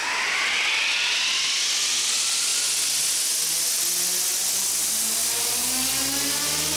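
Alzrc Devil 420 electric RC helicopter spooling up from a standstill. The brushless motor's whine and the rotor's pitch rise quickly at first, then keep climbing slowly as the head comes up to speed.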